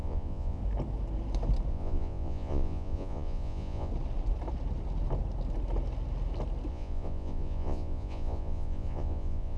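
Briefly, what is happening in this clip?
Jeep Wrangler JK driving slowly along a muddy dirt trail, heard from inside the cabin: a steady low rumble of engine, drivetrain and tyres, with scattered small clicks and knocks.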